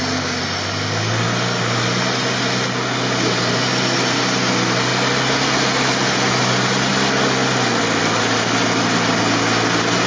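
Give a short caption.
Engine of a UAZ off-roader on big mud tyres running under load as it wades through deep muddy water.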